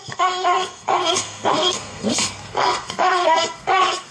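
Pit bull-type dog giving a string of short, pitched whining cries, about two a second, some sliding in pitch: begging vocalization for food.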